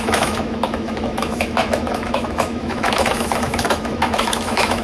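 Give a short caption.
Typing on a computer keyboard with round, typewriter-style keycaps.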